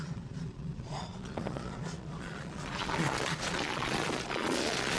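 A faint low hum, then soldiers' gear rustling and scuffing with scattered light knocks, and a louder rush of noise about four seconds in.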